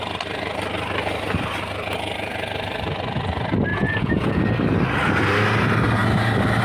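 Truck engine running steadily, getting louder and fuller about five seconds in.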